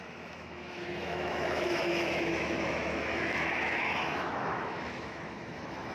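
Engine noise of a passing motor vehicle with a steady low hum, swelling from about half a second in, strongest around the middle, and fading again.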